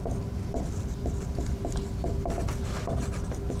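Marker writing on a whiteboard: a string of faint, short strokes and taps as letters are written out.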